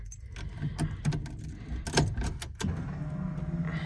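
A bunch of car keys jangles and clicks as the ignition key is put in and turned. About three seconds in, a steady low hum starts as the ignition comes on.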